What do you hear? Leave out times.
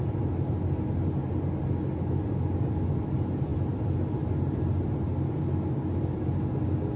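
Landing craft's diesel engines running steadily under way, a constant low drone with no change in speed.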